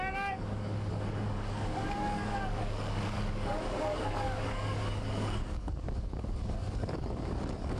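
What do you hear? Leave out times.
Loud steady rush of wind and propeller-engine drone through the open door of a jump plane in flight.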